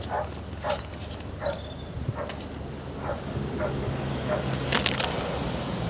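A dog barking several times in short, spaced barks, with a few high bird chirps and a low hum partway through.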